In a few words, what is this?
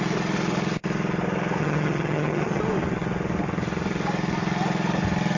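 engine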